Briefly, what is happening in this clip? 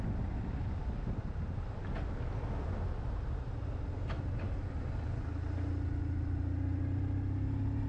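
BMW R 1150 R's air-cooled boxer twin running steadily while riding.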